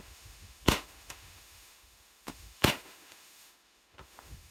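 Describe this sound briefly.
Mini 100-gram consumer firework cake firing. A fading fuse hiss.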